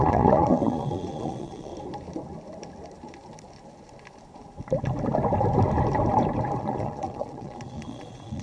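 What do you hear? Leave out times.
Scuba diver breathing through a regulator underwater.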